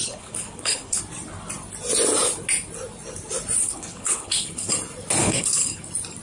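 Spoons clinking and scraping against ceramic soup bowls as two people eat, a string of light, irregular clinks. Two louder, noisier sounds come about two and a half and five and a half seconds in.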